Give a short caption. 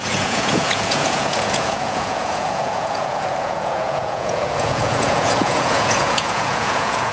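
Steady rush of water from a partly frozen waterfall and its stream.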